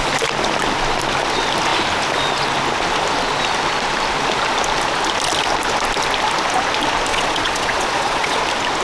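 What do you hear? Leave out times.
Shallow stream water running steadily over stones, an even rushing hiss, with a few brief clicks along the way.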